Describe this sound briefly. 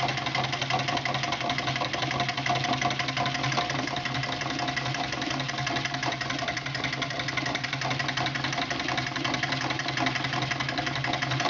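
Home-built beer-can gamma Stirling engine running steadily, its pistons and crank linkage clattering in a fast, even rhythm, with a steady hum underneath.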